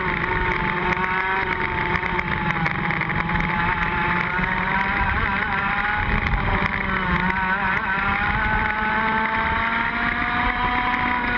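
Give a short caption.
Iame X30 125cc two-stroke kart engines at racing speed, their pitch repeatedly climbing under acceleration and falling off for corners.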